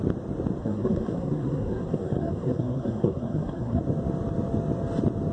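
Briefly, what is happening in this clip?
Electric inflation blower running steadily to keep an inflatable movie screen inflated, a constant drone with a thin steady whine over it.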